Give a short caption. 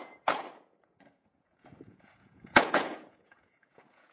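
Gunfire from a handgun and an AR-15-style rifle: quick strings of two to six sharp shots with short pauses between, repeated through the whole stretch.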